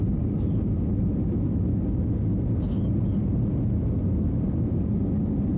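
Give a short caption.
Steady low rumble inside the cabin of an Airbus A321neo as it taxis, from its engines and the airframe rolling over the taxiway.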